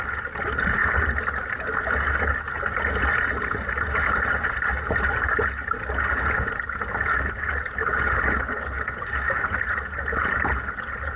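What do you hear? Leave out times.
Water washing and gurgling against the bow of a kayak being paddled along at about three miles an hour.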